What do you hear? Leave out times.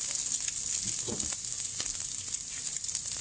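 Scrambled eggs and shredded chicken sizzling in a frying pan, with the scraping and tapping of a wooden spatula stirring them.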